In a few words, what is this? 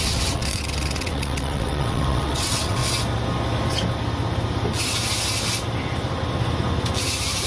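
fishing reel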